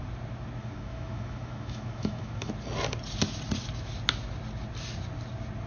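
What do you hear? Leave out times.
Bone folder scoring fold lines into a sheet of paper: faint scraping and rubbing.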